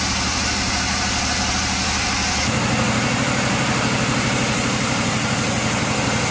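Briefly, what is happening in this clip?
Band sawmill running steadily, its blade cutting lengthwise through a large log: a constant machine hum under a hiss of sawing.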